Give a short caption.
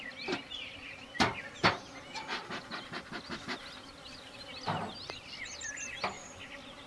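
Honeybees humming steadily around an open wooden hive.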